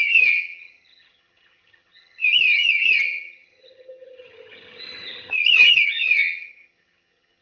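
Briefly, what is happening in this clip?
Caged lories calling loudly.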